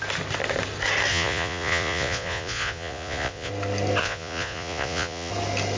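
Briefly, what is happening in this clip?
AEG Lavamat front-loading washing machine in its main wash: a steady drum-motor hum as the drum turns the wet laundry.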